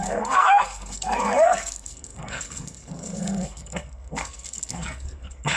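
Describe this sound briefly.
A small Patterjack terrier (Patterdale × Jack Russell cross) barking repeatedly in short bursts of one to three barks, with pauses between.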